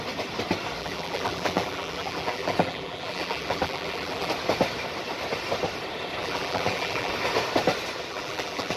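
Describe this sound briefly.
Train running on the rails, heard from aboard: a steady rumble of wheels on track with a regular clickety-clack as the wheels cross rail joints.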